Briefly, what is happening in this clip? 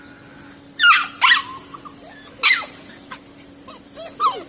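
Puppies at play: a puppy yelping and whimpering in short, high cries that fall in pitch.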